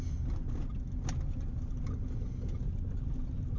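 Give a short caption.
Straight-piped exhaust of a 1994 Chevy S10 pickup, heard from inside the cab while driving, with the engine held steady at around 2000 RPM. It makes a loud, deep, even drone.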